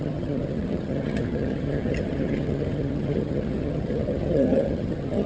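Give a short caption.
Steady low outdoor rumble with faint voices in the background now and then.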